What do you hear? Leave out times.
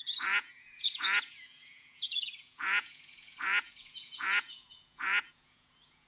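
A waterbird calling.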